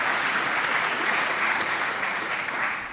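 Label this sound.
applause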